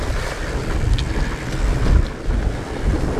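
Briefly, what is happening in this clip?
Wind buffeting an action-camera microphone over the low, uneven rumble of mountain bike tyres rolling along a rough grassy singletrack, with a few faint clicks and rattles from the bike.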